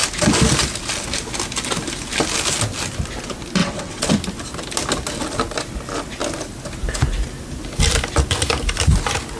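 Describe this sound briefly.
Kittens at play: soft, irregular pattering and scuffling of small paws.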